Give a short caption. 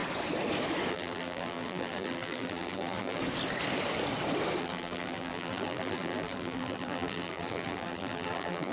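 Small waves lapping and washing onto a sandy river bank in irregular swells, with wind buffeting the microphone.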